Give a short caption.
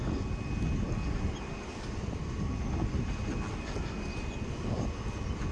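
Steady low rumble of wind and boat noise on the camera microphone, broken by a dog's short barks.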